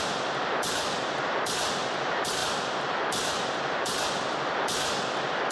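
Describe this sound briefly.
3D-printed CZ Scorpion-pattern 9mm carbine fired semi-automatically.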